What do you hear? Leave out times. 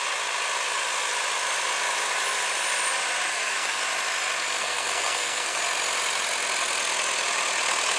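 John Deere 6430 Premium tractor's six-cylinder turbo-diesel engine working steadily under load while pulling a four-furrow reversible plough through the soil.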